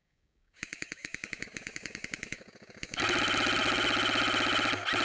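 Airsoft rifle firing full-auto: a run of rapid shots, about eleven a second, starting about a second in, then a louder, faster continuous burst from about three seconds in.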